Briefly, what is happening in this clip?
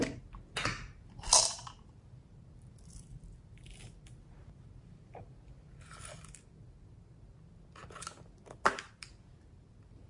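Hands handling small plastic pots and pouring beads and sprinkles onto slime in a glass dish. Scattered clicks and rattles are heard.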